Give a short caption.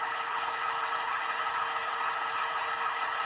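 Recorded sound of a Class 37 diesel's English Electric engine idling, played by a model locomotive's DCC sound decoder through a small 25x25x7mm megabass speaker: a steady hum with several held whistling tones.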